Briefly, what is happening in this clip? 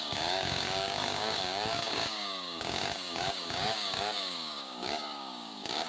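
STIHL two-stroke chainsaw cutting through a large log, its engine pitch rising and falling again and again as it bogs and picks up in the cut.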